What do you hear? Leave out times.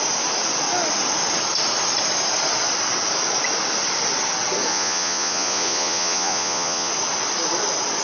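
Steady, high-pitched shrill drone of an insect chorus, with a few faint ticks.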